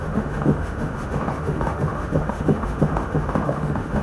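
A 52100 steel knife edge sawed back and forth in a groove in a wooden board charged with white aluminium oxide compound, making a run of faint, short scratchy strokes of steel rubbing on wood. This is the compound polishing out the 1000-grit waterstone scratches toward a mirror bevel.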